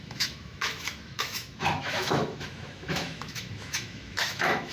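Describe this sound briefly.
Metal putty knife scraping and clicking against drywall as it spreads putty along a ceiling joint.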